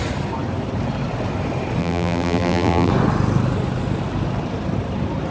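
Roadside traffic: an SUV's engine and tyres as it approaches slowly, over the steady low rumble of other traffic.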